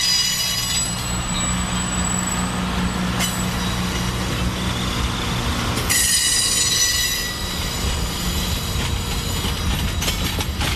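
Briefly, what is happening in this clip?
Train wheels squealing as a passenger train's coaches, gondola and caboose roll past, high ringing squeals that come and go over a steady low rumble of the cars on the rails.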